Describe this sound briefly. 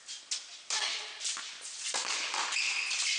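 Tennis ball being hit and bouncing during a doubles point: about six sharp knocks at uneven intervals.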